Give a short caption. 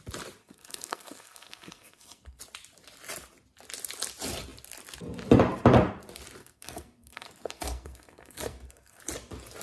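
Hands squishing, stretching and pressing fluffy white slime mixed with sequins and glitter: a steady run of sticky, crackly squishes and small tearing pops.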